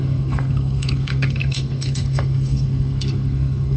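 Scattered light clicks and taps as small yarn snips are picked up and handled over a piece of yarn, the sharpest click a little under two seconds in, over a steady low hum.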